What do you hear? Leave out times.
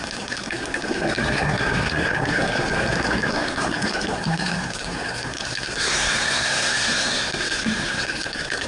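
A scuba diver breathing through a regulator underwater: a hiss on each inhale.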